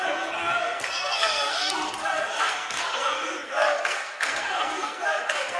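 A basketball being dribbled on a hardwood gym floor, short bounces heard among the chatter of players and spectators in the gym.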